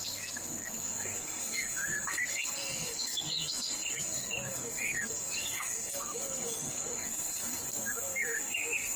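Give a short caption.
A steady high-pitched drone of insects, with birds chirping in short scattered bursts and a few lower, falling calls in the later part. Under them there is an even rush of flowing river water.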